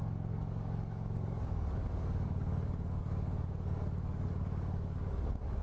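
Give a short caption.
Harley-Davidson Street Glide Special's V-twin engine running at road speed.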